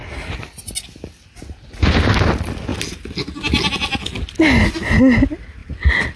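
Adult goat bleating, one wavering call a little over four seconds in, with scattered thumps and knocks around it.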